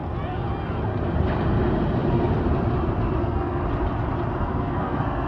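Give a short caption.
Steel Eel, a Morgan steel mega coaster, with a train rolling along its track.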